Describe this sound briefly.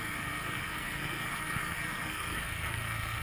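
Honda motor scooter's small single-cylinder engine running steadily on the move, with wind and road noise.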